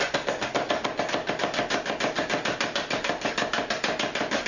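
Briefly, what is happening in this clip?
Raw eggs being beaten with a metal fork in a plastic tub.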